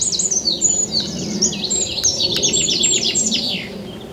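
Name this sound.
songbird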